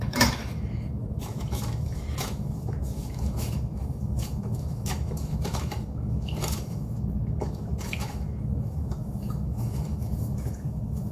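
Wooden spoon stirring thick sauce in a stainless steel pot: soft wet squelching with light taps and scrapes against the pot, over a steady low hum. A sharper click stands out about half a second in.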